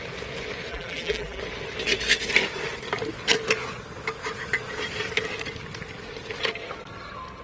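Duck meat with papaya and potato pieces sizzling in a clay pot while a spatula stirs it. The spatula scrapes and knocks against the pot, with the sharpest knocks about two seconds in and more scattered ones after.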